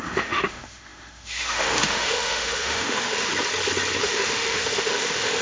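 Water gushing from the slots of a perforated diffuser pipe into a shallow pool on a rubber pond liner. It starts about one and a half seconds in and then runs steadily. This is the first pumped flow reaching a DIY bog filter.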